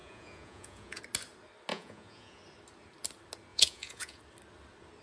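Eggshells cracking and being pulled apart by hand: a few short, sharp clicks and cracks, the loudest about four seconds in as the second egg is split open.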